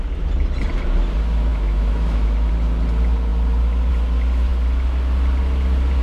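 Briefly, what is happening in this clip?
A vehicle's engine and road noise while driving along a road.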